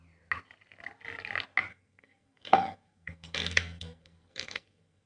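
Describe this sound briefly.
Spoon scraping and clinking in a cup of whipped dalgona coffee mixture.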